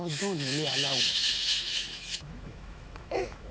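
Leaves and bushes rustling as a person pushes through foliage: a dense, scratchy rustle lasting a little over two seconds that cuts off abruptly.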